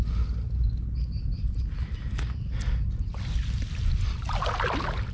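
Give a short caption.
Water splashing and trickling as a gill net is handled in the water, with a few small clicks and a steady low rumble underneath.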